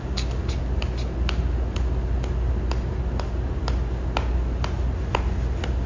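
A run of light, sharp clicks or taps, uneven but about two a second, over a low steady hum.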